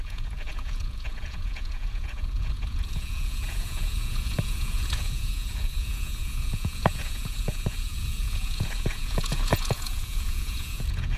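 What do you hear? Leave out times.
Mountain bike ridden fast down a dirt forest trail: the tyres run over the dirt, and the bike knocks and rattles over bumps with many short sharp clicks. A steady low wind rumble sits on the camera microphone.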